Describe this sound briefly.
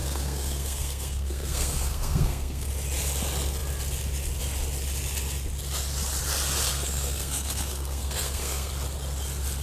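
Steady hissing, rustling outdoor background noise that swells and fades, over a constant low hum.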